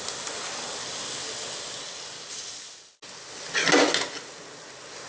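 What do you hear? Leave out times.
Crumbled paneer frying in butter in a metal pan.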